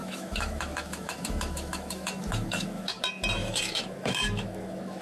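A steel mixing bowl and a wooden spatula knocking and scraping against a nonstick frying pan as the beaten egg and pecorino are scraped into the tagliatelle and stirred. It comes as a quick, irregular run of clicks and knocks, with the loudest knock about four seconds in.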